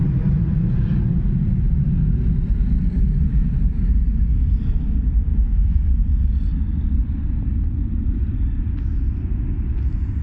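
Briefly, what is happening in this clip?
Highway traffic, with buses and cars passing and a steady low rumble.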